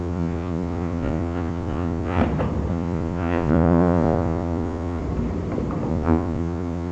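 Folded paper units of a modular origami ball crackling and rustling as hands press them into place: a few short crackles, with a louder rustle about three and a half seconds in, over a steady low hum.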